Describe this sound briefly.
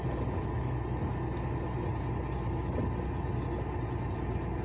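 Steady engine drone and tyre noise heard from inside a moving vehicle's cab on a wet highway.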